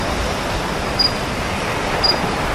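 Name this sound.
chirp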